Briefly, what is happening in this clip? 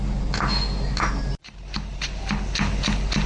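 Chef's knife chopping garlic on a wooden board, knocking against the wood with each stroke: three slow, spaced chops.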